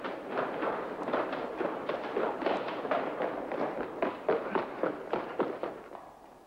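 Running footsteps of several people slapping fast and irregularly on a hard floor, fading away about five and a half seconds in.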